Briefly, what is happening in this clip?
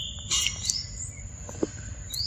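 Forest ambience.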